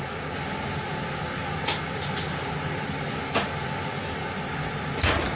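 Steady low kitchen hum with a few faint clicks and one louder sharp knock about five seconds in.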